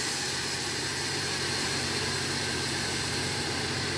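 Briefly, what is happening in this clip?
Homemade band sawmill running steadily while sawing trembesi (rain tree) timber: a low machine hum under a broad, even hiss.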